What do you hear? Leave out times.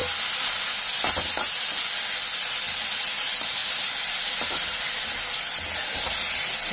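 Grated radish frying in hot oil in a wok.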